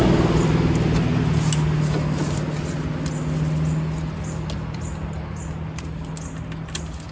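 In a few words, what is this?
vehicle engine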